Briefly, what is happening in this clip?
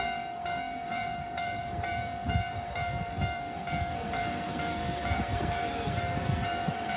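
Japanese level-crossing alarm bell ringing in a steady repeated rhythm.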